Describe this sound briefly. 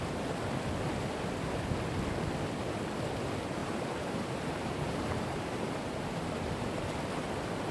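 Rocky mountain stream rushing over boulders in white-water rapids: a steady, loud rush of water.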